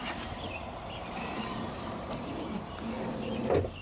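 Low steady outdoor noise with handling rustle, then a single sharp thump near the end from the Nissan 350Z's rear hatch, which won't stay up, coming down.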